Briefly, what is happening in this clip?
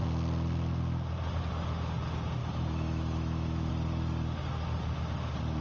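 Classic MG Midget's four-cylinder exhaust, heard close-up from the rear bumper while driving.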